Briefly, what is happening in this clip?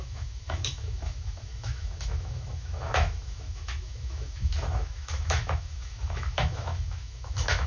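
Kittens batting the ball around a Catit plastic trackball toy: irregular clicks, rattles and knocks as the ball is swatted around its circular track, over a steady low hum.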